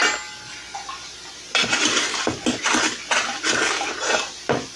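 A utensil clinks once with a short ring, then a run of scraping, scooping strokes and light knocks: brown sugar being scooped and packed into a measuring cup.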